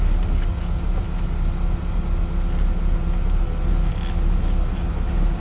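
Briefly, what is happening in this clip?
The swapped-in engine of a 1960 Studebaker Lark VIII, with an Edelbrock four-barrel carburetor and shorty headers, idles steadily with an even low rumble.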